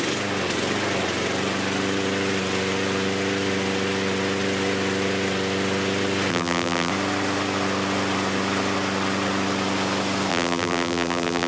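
Mountfield S481 PD lawnmower's 166cc ST170 petrol engine starting straight away and running steadily on its freshly serviced carburettor, then cutting out abruptly at the end.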